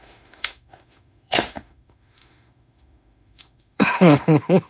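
Plastic shrink wrap on a trading-card box being cut and poked at with a dull knife: a sharp click, then a louder crack about one and a half seconds in, with faint ticks after. A short, loud burst of voice comes near the end.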